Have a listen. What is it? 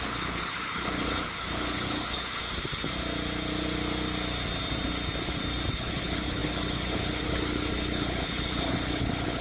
Sound effects > Objects / House appliances
TOOLPowr-Samsung Galaxy Smartphone, CU Pregame Drill Driver, Start, Run, Stop Nicholas Judy TDC
A pregame drill driver starting, running and stopping. Recorded at Lowe's.
drill-driver, Phone-recording, run, start, stop